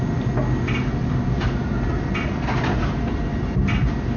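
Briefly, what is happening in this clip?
Kitchen handling sounds.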